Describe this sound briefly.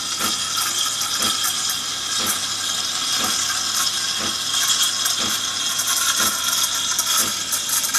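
De'Longhi Dedica EC785 steam wand frothing milk in a stainless steel pitcher.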